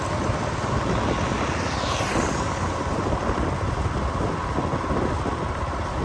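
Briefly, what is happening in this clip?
Steady road and wind noise from a vehicle driving through town traffic, with other vehicles passing by now and then.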